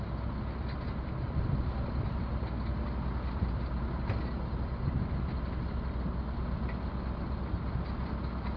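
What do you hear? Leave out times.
Caterpillar C7 six-cylinder diesel engine of a Ford F650 water truck idling steadily.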